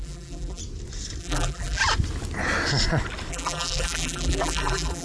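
Fly line and rod being handled from a kayak as a fish is hooked: scattered clicks and knocks over wind rumble on the microphone. A little past the middle come two short squeals, each falling quickly in pitch, the loudest sounds here.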